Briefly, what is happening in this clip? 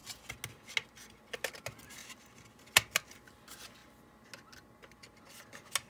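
Light, irregular clicks and taps of a plastic model center-beam flat car and its white plastic lumber-load sections being handled and fitted together, with the small magnets in the loads clicking into place.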